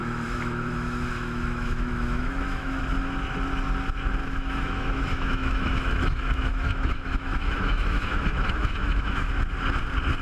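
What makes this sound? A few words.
jet ski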